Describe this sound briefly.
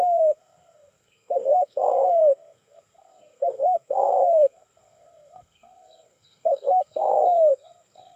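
Spotted dove cooing.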